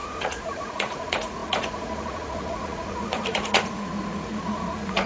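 Computer keyboard keys pressed one at a time while typing a password: scattered single clicks, with a quick run of several about halfway through.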